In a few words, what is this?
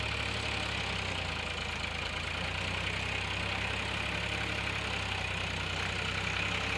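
tractor engine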